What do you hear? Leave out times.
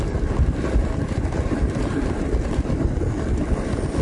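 Loud, steady wind rushing over the microphone of a moving bicycle, with rumble from its tyres on the paved path and a few short knocks from bumps.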